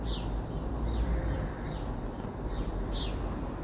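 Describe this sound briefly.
A bird calling repeatedly.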